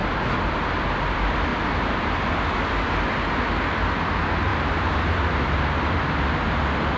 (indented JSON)
{
  "title": "Ostviertel, Essen, Deutschland - essen, city traffic underpass",
  "date": "2014-04-29 13:20:00",
  "description": "An einer Strassenunterführung für den Stadtverkehr, der hier domartig geöffnet ist. Der Klang der vorbeiziehenden Fahrzeuge.\nAt a city traffic underpass that has here a domlike opening. The sound of the passing vehicles.\nProjekt - Stadtklang//: Hörorte - topographic field recordings and social ambiences",
  "latitude": "51.45",
  "longitude": "7.02",
  "altitude": "94",
  "timezone": "Europe/Berlin"
}